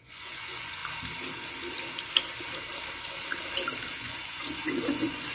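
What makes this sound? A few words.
water tap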